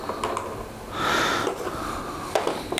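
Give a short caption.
Small metal screws, washers and TV-mount hardware being handled, with many short clinks and clicks and some rustling.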